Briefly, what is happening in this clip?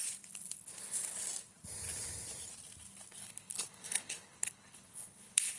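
Scissors snipping, with rustling and tearing, as the excess of a glued wig base is cut away around a doll's head. A few sharp snips stand out now and then.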